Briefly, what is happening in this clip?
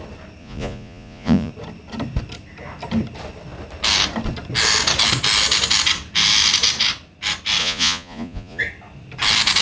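Female common iora giving harsh, rapid rattling 'konslet' calls.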